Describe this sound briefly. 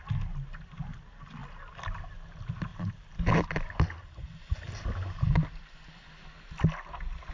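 Seawater splashing and rushing around a surfer paddling a surfboard, heard from a wrist-mounted camera: a run of quick splashes from hand strokes.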